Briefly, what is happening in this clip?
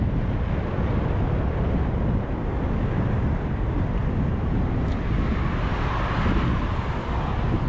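Wind rushing over the microphone of a bicycle on the move, a steady low rumble.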